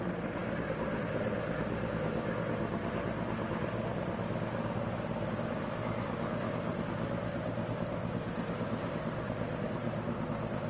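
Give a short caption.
Small harbour tug's diesel engine running under way with a steady low pulsing throb, over the rushing wash of its bow wave.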